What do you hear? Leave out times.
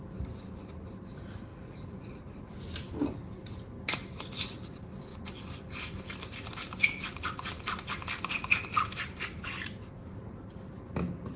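Hands handling the plastic housing of an opened LED light bulb: scattered small clicks and scrapes.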